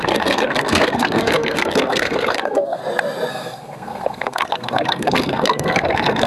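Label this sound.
scuba bubbles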